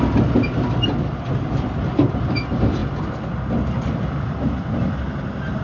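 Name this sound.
truck engine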